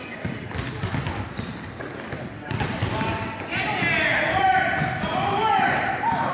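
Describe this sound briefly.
A basketball bouncing and being dribbled on a hardwood gym floor during play, with voices calling out throughout.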